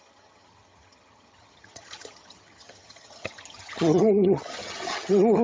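Water splashing and sloshing as a large fish is grabbed and lifted by hand in shallow water. It is broken twice near the end by loud, wavering vocal cries.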